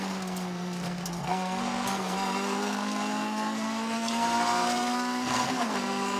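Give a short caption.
Honda CRX's B20 VTEC four-cylinder engine at racing revs, heard from inside the cabin. Its pitch climbs steadily and drops sharply several times at the gear changes and braking.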